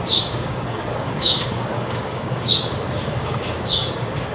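A bird chirping over and over: one short, falling chirp about every second and a quarter, over a steady low background noise.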